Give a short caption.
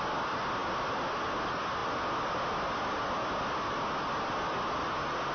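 BTE Delta Vortex flying wing's motor and propeller running steadily in flight: a faint steady whine under a loud, even rushing hiss of wind and noise.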